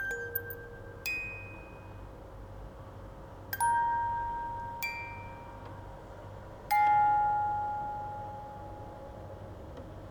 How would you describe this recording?
rainy sunday morning, na plastični strehi sedi vrana, deževno dopoldan, nedelja, september, posamezne kaplje dežja na pločevinasto polico, močan veter v krošjah dreves, na pločniku spodaj nekaj pešcev, nekateri so z dežniki, drugi brez, promet se pričenja gostit, moder dežnik in rdeč dežnik, nebo nad Berlinom, prekrito s sivo-modrimi oblaki, hitro potujejo z desne proti levi, iz zahoda proti vzhodu